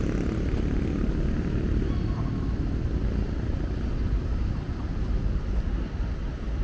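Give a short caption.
City street traffic noise.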